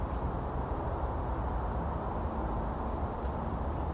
Bluebell Road, Swaythling, Southampton, UK - 012 Silence, almost